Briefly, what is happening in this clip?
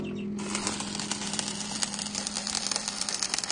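Rapid, dense clattering and scraping of metalwork, with a steady low hum underneath.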